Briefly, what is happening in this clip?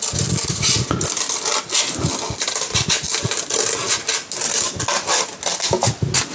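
Scissors cutting through corrugated cardboard: a long series of short snips and crunches as the blades work along a curved line.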